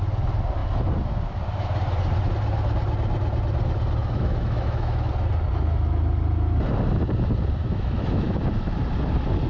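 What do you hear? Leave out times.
Motor vehicle engine running steadily at road pace with a low hum.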